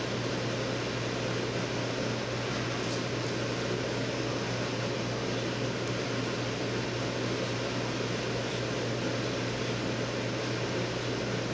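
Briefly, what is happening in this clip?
Steady, unchanging hiss with a low hum underneath.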